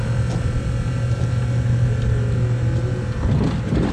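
Tilt hood of a Volvo VNL semi truck swung shut, landing with a loud clattering thump about three and a half seconds in, over a steady low engine hum.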